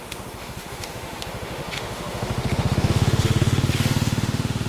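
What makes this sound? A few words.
motorcycle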